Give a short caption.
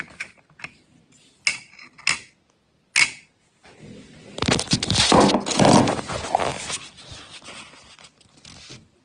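3D-printed plastic lock parts clicking, tapping and scraping as they are handled and fitted together, in short irregular clicks and knocks.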